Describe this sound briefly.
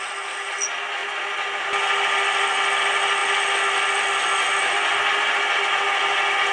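Metal lathe turning a large metal ring, with a carbide-insert tool cutting its face and bore: a steady scraping noise of the cut over the steady whine of the lathe's motor and gears. The level and character jump abruptly several times, as between separate cuts.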